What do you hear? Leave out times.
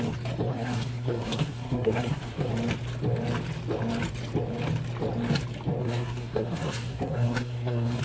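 Consul 16 kg top-load washing machine agitating a load of rugs: water sloshing and churning in the tub in a steady rhythm over a constant low motor hum.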